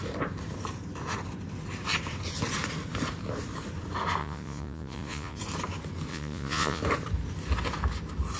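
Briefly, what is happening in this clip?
Pages of a paper wall calendar being turned and handled.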